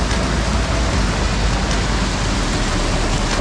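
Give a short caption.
Small waterfall of clear water spilling over a stone and concrete ledge into a pool. Heard close up as a loud, steady rushing splash.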